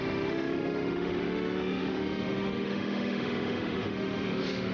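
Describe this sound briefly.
KTM 1290 Super Adventure S V-twin engine running under light throttle at low road speed.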